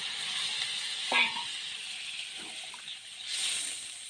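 Water poured into a hot kadai of browned duck curry, hissing and sizzling as it hits the hot oil and masala. The hiss is strongest at first and then dies down, with a brief sharp sound about a second in, and the sizzle swells again near the end.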